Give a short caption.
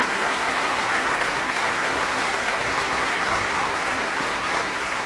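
Concert audience applauding.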